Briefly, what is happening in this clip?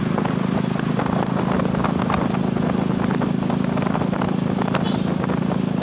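Motorcycle engine running at a steady cruising speed: a constant low hum with a rushing noise of wind and road over it.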